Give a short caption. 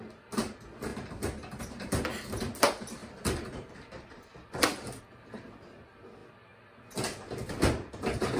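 Bubble hockey table in play.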